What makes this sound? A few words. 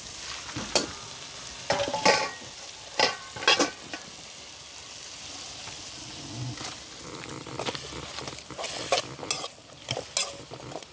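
frying food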